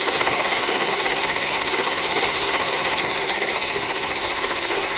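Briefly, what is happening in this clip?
Baby Lock Enterprise ten-needle embroidery machine stitching at speed.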